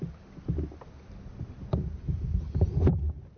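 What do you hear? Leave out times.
Irregular low thumps and knocks, with a few sharper clicks, of fishing gear being handled in a kayak as a landing net is put away and a rod taken up.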